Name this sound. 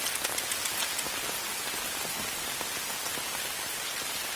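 rain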